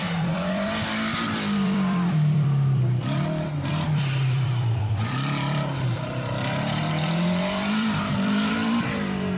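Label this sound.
race car engine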